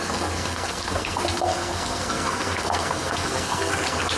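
Chicken curry being spooned out of the pot for serving: thick gravy sloshing and pouring, with a few sharp clinks of the spoon against the vessel, the loudest about a second in.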